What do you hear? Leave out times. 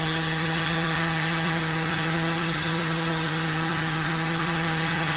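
Small petrol engine of a long-reach pole hedge trimmer idling.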